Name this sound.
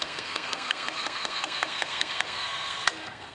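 PEX expander tool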